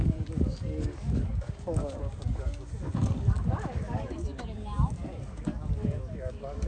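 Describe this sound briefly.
Background chatter of a group of people talking at a distance, with scattered light knocks and clicks.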